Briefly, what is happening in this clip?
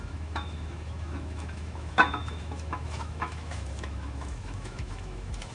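A few sharp metallic clinks and knocks from metal tools and parts being handled.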